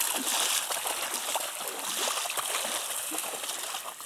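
A pharaoh hound running through shallow water, its legs splashing steadily.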